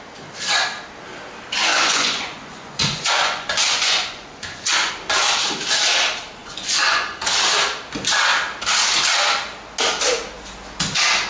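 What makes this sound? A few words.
plastering trowel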